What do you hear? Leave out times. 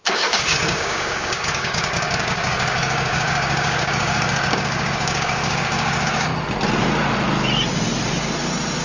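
Gas engine of a Wood-Mizer LT15 portable bandsaw sawmill running steadily, its note changing abruptly several times.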